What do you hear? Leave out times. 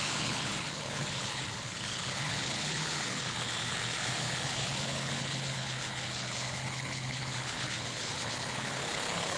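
Many demolition derby cars' engines running and revving together in a loud, steady din, the low engine note shifting up and down as the cars push and manoeuvre.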